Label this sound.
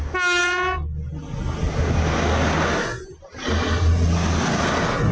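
train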